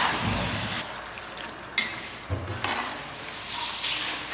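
Spatula stirring mutton pieces sautéing in oil in a nonstick pan: a sizzling hiss, with a few sharp knocks of the spatula against the pan from about one and a half seconds in.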